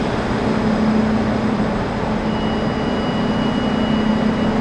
at the entrance of the station, tickets-printing machines, minimetrò passing nearby, people going inside the station.
Perugia, Italy, 23 May 2014, ~14:00